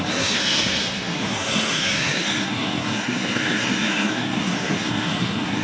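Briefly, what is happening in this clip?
Newborn piglets squealing as they crowd and jostle at a nursing sow's teats, over a steady noisy din.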